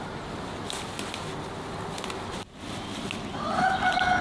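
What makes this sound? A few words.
rooster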